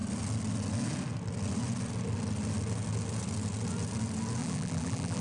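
Multi-engine modified pulling tractor's engines idling steadily with a low, even rumble.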